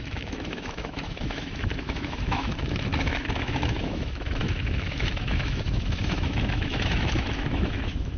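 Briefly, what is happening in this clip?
Mountain bike riding down a loose gravel trail: tyres crunching and rattling over stones and the bike clattering, with wind buffeting the camera microphone.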